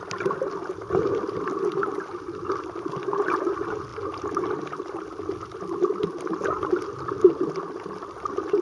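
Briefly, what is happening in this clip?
Muffled water sloshing and gurgling heard underwater, fluctuating throughout, with many small clicks and knocks.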